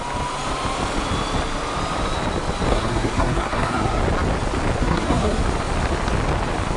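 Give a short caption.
Riding motorcycle heard from an on-board camera on a BMW K1200R Sport: heavy wind rush on the microphone.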